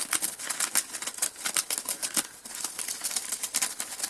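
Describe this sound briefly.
A gerbil gnawing the edge of a sheet of lined notebook paper: rapid crisp clicking and crunching of teeth on paper, in long runs broken by several short pauses.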